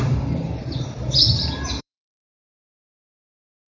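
A sharp click and handling noise as the phone camera is moved, with birds chirping and a low steady hum behind. The sound cuts off abruptly to dead silence about two seconds in.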